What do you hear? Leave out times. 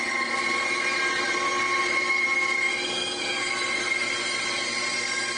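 A Model 14 band saw running and cutting through a thick wooden block along a traced decoy pattern, giving a steady high whine.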